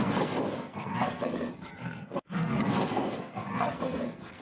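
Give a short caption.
Leopard calling.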